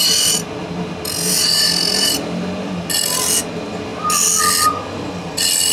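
Flat steel bar pressed against a motor-driven grinding wheel in five short grinding passes, each lasting a second or less. The wheel's motor hums steadily underneath.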